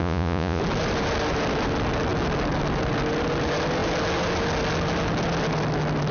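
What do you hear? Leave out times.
Onboard sound of a Yamaha MT-09's three-cylinder engine at track pace, its note dropping and rising again several times with throttle and gear changes, under a steady rush of wind on the microphone.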